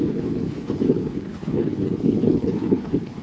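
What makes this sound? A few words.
wind noise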